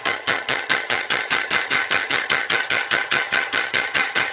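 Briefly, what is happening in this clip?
A blacksmith's power hammer striking red-hot steel in the tongs on its anvil.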